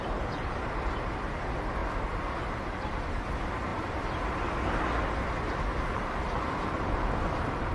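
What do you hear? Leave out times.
Volkswagen Cross up! driving on a road.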